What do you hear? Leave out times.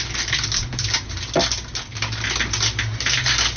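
Crinkling of a Panini Fortnite Series 2 trading-card pack's foil wrapper as it is handled and opened, in an irregular run of crackles with a few sharper crackles.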